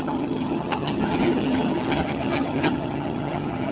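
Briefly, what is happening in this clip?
JCB 3DX backhoe loader's diesel engine working under load, swelling and easing as the machine digs into and lifts brick rubble and soil, with scattered clanks.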